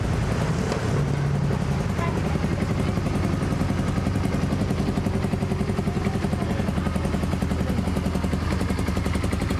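Small ATV engine idling steadily, a fast, even pulsing.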